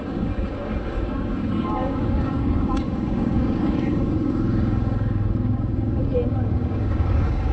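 Motor scooters running along a busy street, their engines growing louder and closer about halfway through, over a background of voices.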